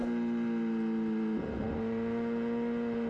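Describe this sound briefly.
Superbike's inline-four engine running hard at high speed, a loud, steady high-pitched drone whose pitch sags slightly and steps a few times, with patches of rushing noise over it.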